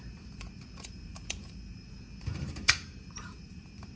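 Small plastic and metal clicks and taps as a new three-pole HVAC contactor is handled and its plunger pressed in to work the clipped-on auxiliary switch, with one sharp click about three seconds in.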